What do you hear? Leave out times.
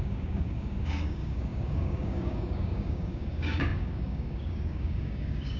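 Steady low rumble of vehicle engine noise, with a few brief hissing bursts over it.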